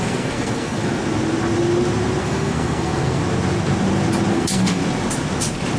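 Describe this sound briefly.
Route bus engine heard from inside the cabin, running steadily at idle.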